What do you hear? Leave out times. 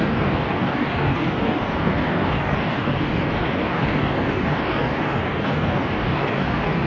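Water spilling over a low concrete weir, a steady rushing.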